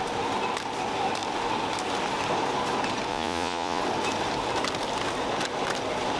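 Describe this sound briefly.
Packaging-line machinery running steadily: continuous band sealers and conveyor belts giving a constant mechanical whir, with scattered light clicks.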